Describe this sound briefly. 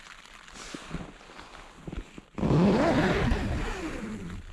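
Wind gusting hard against the microphone outside on open moorland, a loud low rumbling buffet in two long stretches.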